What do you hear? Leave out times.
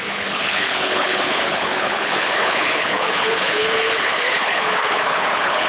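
Busy city road traffic: cars and other motor vehicles passing one after another.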